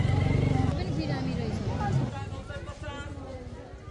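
A motor vehicle engine running close by, loud for about two seconds and then fading away, over the chatter of a crowd.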